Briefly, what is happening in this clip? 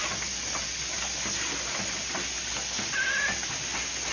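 Automatic bottle filling and pump-capping line running: a steady, loud high hiss with irregular clicks and clatter from the machinery and a low hum underneath.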